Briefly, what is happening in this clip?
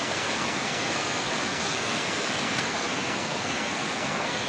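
Fast mountain river rushing over rocks: a steady, even rush of water.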